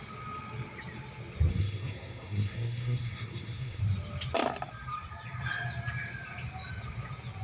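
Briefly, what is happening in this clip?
Steady high-pitched insect drone over soft handling noise as a hand picks white bird's eye chilies from the bush.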